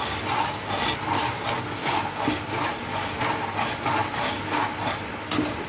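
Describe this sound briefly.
Wire whisk stirring hot milk in a pan: a steady, fairly faint run of swishes and scrapes as the wires sweep the pan's bottom, with small irregular clicks of wire on metal.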